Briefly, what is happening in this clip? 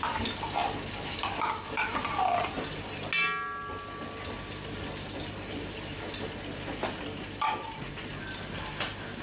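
Tomato paste sizzling gently in hot oil in a pot on low heat, with a metal spoon scraping and clinking against the tin and the pot.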